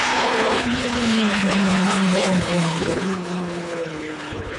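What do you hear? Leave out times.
Hill-climb race cars driven flat out up a twisting mountain road, their engines revving hard. The pitch climbs and drops again and again with the gear changes and the lifts for the bends.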